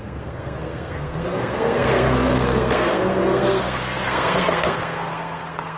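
Mercedes-AMG A-class hatchback's turbocharged four-cylinder accelerating hard past, its engine note rising in pitch, with a few sharp cracks. About four and a half seconds in it settles to a steady drone as it pulls away.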